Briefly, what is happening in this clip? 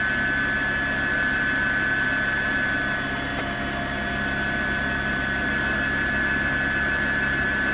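Helicopter noise: a steady turbine whine over the fast low chop of the rotor, running on unchanged.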